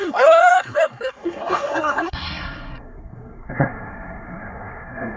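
High-pitched laughter and shrieks in quick repeated bursts, cut off abruptly about two seconds in; then a faint hiss with a single thump.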